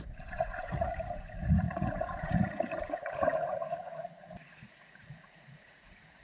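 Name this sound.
underwater water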